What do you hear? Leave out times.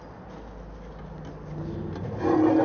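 Soft crinkling of plastic wrap pressed by hand over dough balls in a metal pan, faint small ticks.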